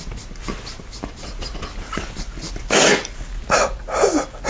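Stifled laughter: faint for the first few seconds, then a sudden loud burst of breath about three seconds in, followed by a few shorter breathy bursts near the end.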